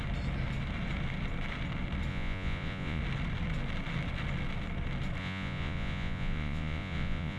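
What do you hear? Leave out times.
A car driving steadily on a wet road, heard from inside the cabin: an even rumble of engine and tyre noise.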